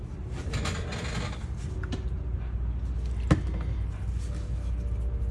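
Light handling and rustling noises over a steady low hum, with a small click about two seconds in and one sharp click about three and a half seconds in.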